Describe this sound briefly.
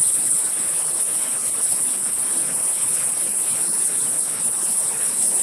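A steady, high-pitched hiss with no distinct knocks, calls or other events.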